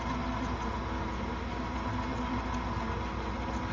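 Creality Hi printer and its CFS filament unit running with a steady whir and a faint whine while retracting filament back into the CFS.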